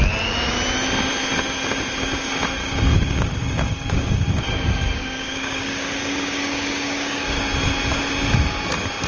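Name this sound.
hand mixer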